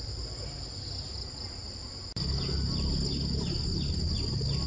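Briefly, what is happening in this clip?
Steady high-pitched trilling of an insect chorus over a low rumble.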